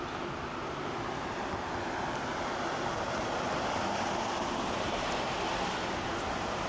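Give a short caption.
Steady street traffic noise.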